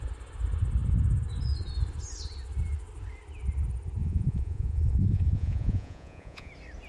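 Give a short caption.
Small birds chirping and calling, in short high chirps scattered through.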